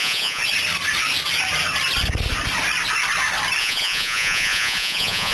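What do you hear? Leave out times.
Budgerigars chattering: a continuous stream of fast chirps and warbles.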